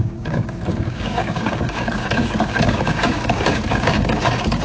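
A utensil stirring in a plastic container, rapid repeated scraping and tapping against the plastic as a drink is mixed.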